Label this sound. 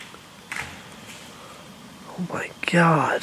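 footsteps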